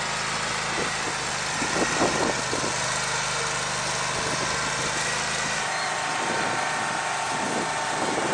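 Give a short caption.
Engine of a 115 Platypus tracked mobile home mover running steadily, its pitch shifting a couple of times.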